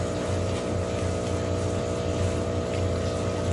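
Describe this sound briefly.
A steady low mechanical hum, with scattered faint clicks and plastic rustles from people eating by hand in plastic gloves.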